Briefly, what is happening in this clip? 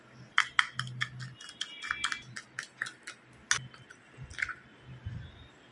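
Metal spoon clinking and scraping against a small glass bowl as a coffee mixture is stirred and whipped.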